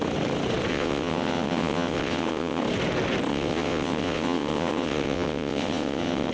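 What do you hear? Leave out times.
Off-road motorcycle engine running hard and without a break, its pitch rising and falling as the throttle is opened and closed.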